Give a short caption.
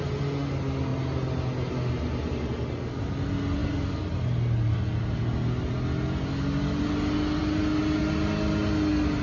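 Wildcat XX side-by-side's engine running while driving, heard from the cab, its pitch rising and falling as the throttle and speed change.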